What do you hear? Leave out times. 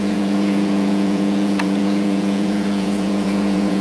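Steady low mechanical hum.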